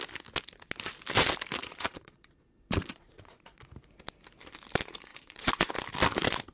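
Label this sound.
card pack wrapper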